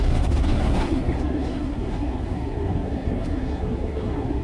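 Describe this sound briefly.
Interior sound of a Scania OmniLink three-axle city bus running on its biodiesel engine: a steady deep rumble with a whine that rises and falls in pitch as the bus slows for a roundabout and pulls away again.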